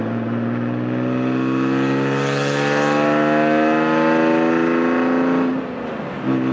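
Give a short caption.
BMW E46's loud engine and exhaust heard from inside the cabin under acceleration, the pitch climbing steadily through each gear.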